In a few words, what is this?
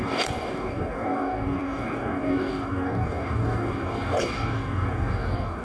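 golf club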